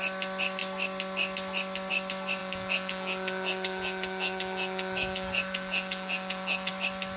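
Mini milking machine running while milking a cow: a steady vacuum-pump motor hum with the pulsator's regular hissing clicks, just under three a second, as the teat cups draw milk.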